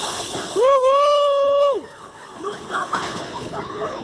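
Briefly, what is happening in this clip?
Riders on a swinging amusement ride screaming.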